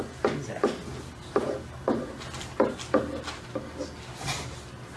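A pen tapping and rubbing on a whiteboard surface as numbers are written, a string of short, irregular taps.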